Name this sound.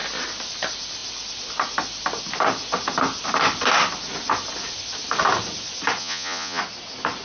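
exhaust fan parts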